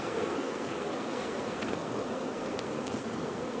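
Honeybee swarm buzzing, a steady, even hum from the many bees on and around the hive.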